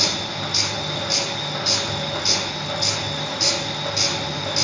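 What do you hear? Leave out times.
KUBOL band saw sharpening machine's abrasive wheel grinding the teeth of a 10 mm-pitch band saw blade one tooth at a time.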